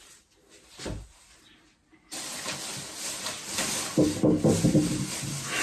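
A plastic bag and tulle fabric being handled: a soft thump about a second in, then a rustle that starts suddenly, with louder, pulsing low sounds in the last two seconds.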